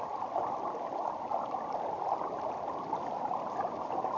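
Small river flowing: a steady, faint babble of running water.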